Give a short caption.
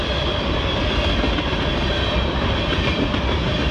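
Norfolk Southern freight train's cars rolling past close by: a steady rumble and clatter of steel wheels on the rails.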